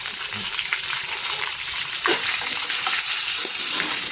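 Fish pieces deep-frying in hot oil in a cast-iron kazan, sizzling steadily, with a few clicks and scrapes of a metal slotted ladle turning and lifting the fish.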